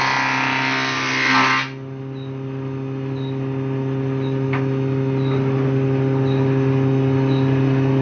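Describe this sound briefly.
Woodworking jointer-planer running with its motor humming steadily while a board is fed over the cutterhead, a loud cutting noise over the hum.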